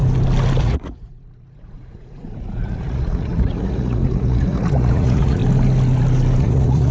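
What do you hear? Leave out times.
A boat's motor hums steadily at trolling speed, with water splashing at the side of the hull.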